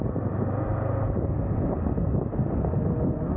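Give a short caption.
Yamaha R15M's 155 cc single-cylinder engine running while the bike is ridden, its low note rising and falling with the throttle.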